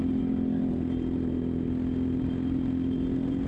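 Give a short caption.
Briggs & Stratton LO206 single-cylinder four-stroke kart engine running hard close to the microphone.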